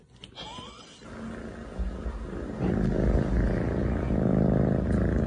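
Cat purring loudly, a steady low rumble that starts about a second in and grows louder near the end.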